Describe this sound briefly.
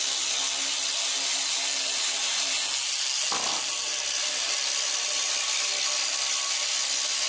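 Power ratchet running in three long runs.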